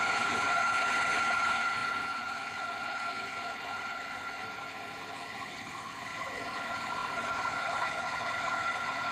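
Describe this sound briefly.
Electric bar threading machine running with a steady whine of several fixed tones.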